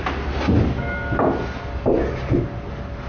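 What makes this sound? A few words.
wooden bed frame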